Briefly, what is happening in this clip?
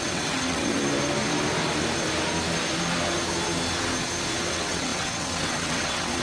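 HK450GT Pro 450-size flybarless electric RC helicopter hovering: a steady high whine from the motor and drive over the rotor blades' whoosh, the rotor note wandering a little in pitch as it holds the hover.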